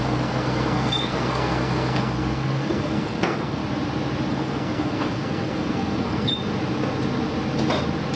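Diesel railcar heard from inside the driving cab as the train pulls away from a station: a steady engine and running rumble whose low engine note drops away about two and a half seconds in, with a few sharp clacks of the wheels over rail joints and points.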